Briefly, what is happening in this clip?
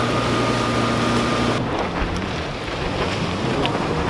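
Towboat engine running under way with water rushing off the wake and wind on the microphone.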